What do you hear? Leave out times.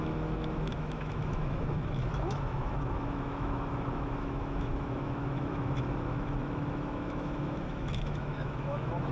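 Citroën DS3's 1.6-litre petrol engine heard from inside the cabin at speed, over tyre and road noise.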